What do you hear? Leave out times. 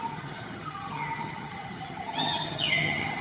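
A wailing siren.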